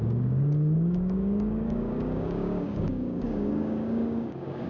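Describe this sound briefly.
A 2002 GMMG Tom Henry Camaro SS's V8 accelerating away, its pitch climbing through the gears and dropping back at each upshift.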